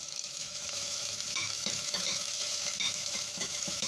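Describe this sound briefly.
Sliced onion frying and sizzling in a stainless steel saucepan, with small clicks and scrapes as it is moved about.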